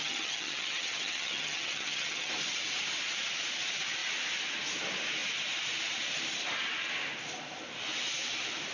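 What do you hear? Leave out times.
Steel rolling mill noise.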